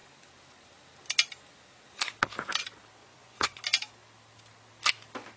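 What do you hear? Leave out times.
Scattered short taps, clicks and rustles of cardboard and paper being handled on a table as a cardboard handle is glued to the launcher body.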